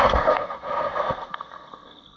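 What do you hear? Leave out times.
Night insects keep up a steady high trill.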